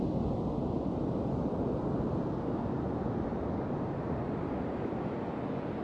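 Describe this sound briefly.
Ocean surf on a sandy beach.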